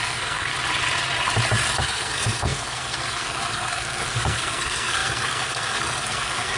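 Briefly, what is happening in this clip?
Blue marlin steaks sizzling steadily in teriyaki sauce in a frying pan, with a dozen or so short knocks of a wooden spatula against the pan as the fish is turned and moved.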